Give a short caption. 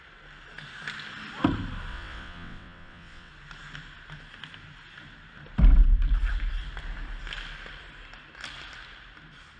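Ice hockey play at close range.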